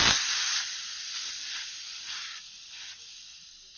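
High-pressure air hissing out as the 300-bar fill hose of a PCP air rifle compressor is bled down at the fill coupling. The hiss is loud at first and fades steadily as the pressure in the line drops.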